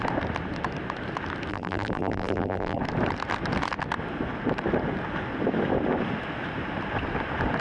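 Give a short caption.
Typhoon wind buffeting the microphone in a steady, loud rush, with heavy rain and scattered sharp taps of raindrops striking the camera.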